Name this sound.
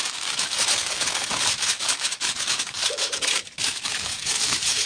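aluminium foil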